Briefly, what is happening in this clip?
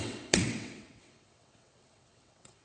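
A hand knocking on a silicone pop-it fidget toy and the table under it.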